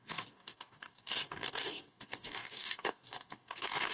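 Clear plastic wrapping on a new smartphone crinkling and tearing as it is pulled off, in several short, irregular rustles.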